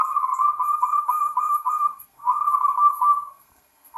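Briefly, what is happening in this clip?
Zebra dove (perkutut) cooing.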